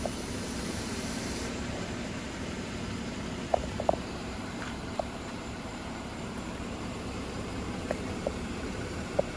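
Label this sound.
rumble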